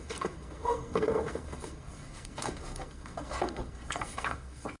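Thin aluminium heat shield knocking and scraping against engine parts as it is worked loose by hand: scattered light metallic clicks and knocks over a low steady hum, cutting off abruptly near the end.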